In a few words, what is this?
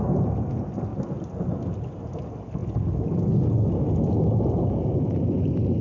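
thunder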